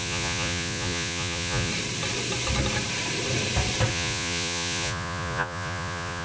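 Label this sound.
frying bacon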